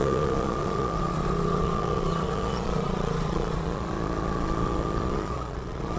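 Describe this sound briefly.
Motorcycle engine running steadily at low road speed under the rider.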